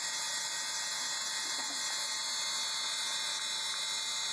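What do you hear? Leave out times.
Keyline Laser 994 key-cutting machine: its control panel beeps about a dozen times, some short and some held.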